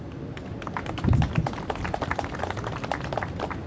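Applause from a small crowd: many separate hand claps, starting about half a second in and going on to the end, with one low thump about a second in.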